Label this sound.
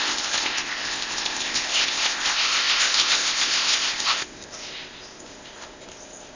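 kitchen tap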